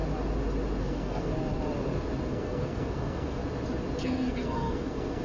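Steady low rumble of road and engine noise inside a moving light cargo van's cabin.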